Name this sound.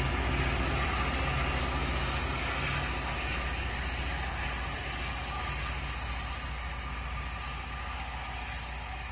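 train engine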